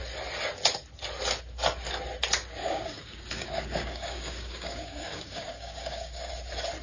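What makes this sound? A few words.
handling noise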